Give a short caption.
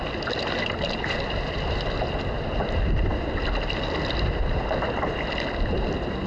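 Kayak on open water: wind buffeting the microphone and water slapping against the hull, with scattered short knocks.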